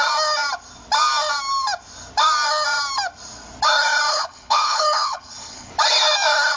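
Screaming rubber chicken toy squeezed over and over: seven loud, drawn-out squawks in quick succession, the last one shorter.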